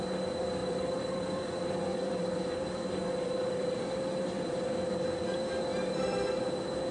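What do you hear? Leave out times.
Oil country lathe running with the spindle turning and the carriage under power longitudinal feed: a steady mechanical whine from the geared drive over a hum.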